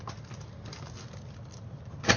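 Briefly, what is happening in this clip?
Trading cards and their packaging being handled during a pack opening.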